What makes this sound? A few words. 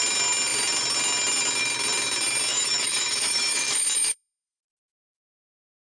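alarm bell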